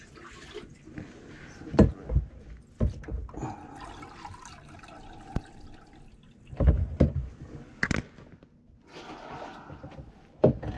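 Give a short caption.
Irregular knocks and clatter with liquid sloshing and gurgling as a drum drain auger's cable is worked into a kitchen sink drain clogged with grease.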